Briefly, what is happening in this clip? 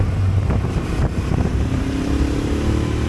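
Yamaha motorcycle engine under way, heard from the rider's seat: its note climbs in pitch again and again as the throttle opens, dropping back between climbs.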